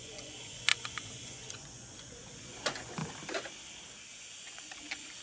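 A few light clicks and taps of toy ambulances being handled and set down on a tabletop: one about half a second in, a small cluster around the middle, and one more near the end, over a faint low background hum.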